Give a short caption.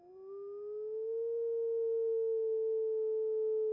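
Gray wolf howling.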